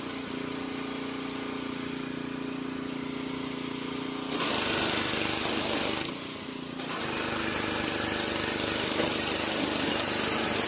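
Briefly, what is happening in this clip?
Pressure washer running with its wand spraying water onto a car, a dense rushing spray over a steady small-engine drone.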